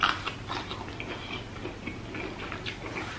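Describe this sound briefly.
Chewing a cooked asparagus spear just bitten off: faint, irregular crunches and small mouth clicks.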